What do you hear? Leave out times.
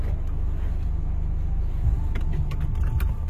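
Car with its driver's door open: a steady low rumble of engine and outdoor traffic, with a few light clicks and knocks.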